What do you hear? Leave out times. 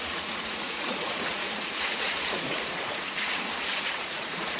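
Water running steadily over and through a small concrete weir, a continuous rushing and trickling.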